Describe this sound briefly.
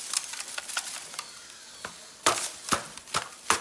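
Ice cubes clattering as a plastic ice bin is tipped and knocked over a plastic bag to empty it.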